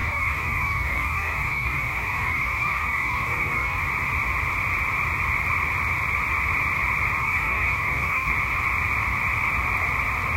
Soundscapes > Nature
Evening winter Sunday 01/14/2024
Evening sheep sound farm
rural, sunday, winter, sheep, farm, evening, frogs